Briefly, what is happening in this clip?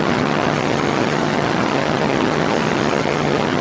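A steady rushing noise like flowing water.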